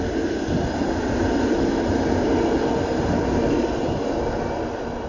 Soundscapes > Urban
Passing Tram 20
city, field-recording, outside, street, traffic, tram, trolley, urban